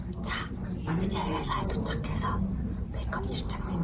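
A woman speaking softly, close to a whisper.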